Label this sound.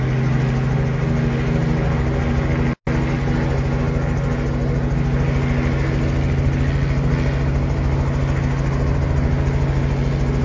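helicopter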